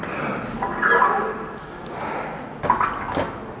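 A man breathing hard in heavy, noisy breaths, winded from a set of deep squats.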